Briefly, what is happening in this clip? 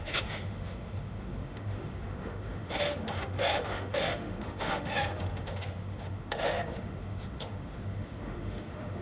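Jeweler's saw blade cutting through thin copper sheet on a wooden bench pin, in quick rasping back-and-forth strokes.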